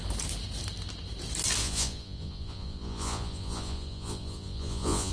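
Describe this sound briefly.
Irregular rustling and crinkling of a brown kraft-paper drop cloth, with scraping of wire and pull string being fed by hand into PVC conduit.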